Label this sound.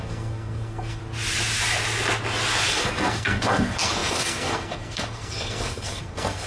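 paper poster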